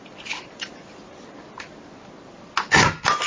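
Pocket punch board's plastic punch pressed down, cutting a notch into a paper-covered playing card: a sharp snap about two and a half seconds in, then a few lighter clicks as the card is handled and pulled out. Only faint handling ticks come before it.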